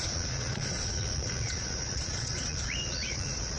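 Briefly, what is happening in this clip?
Steady high-pitched chirring of insects in grass.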